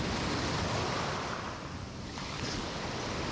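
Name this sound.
surf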